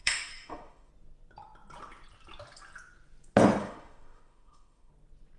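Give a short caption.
Liquid poured from a glass bottle, amid glassware handling on a kitchen worktop.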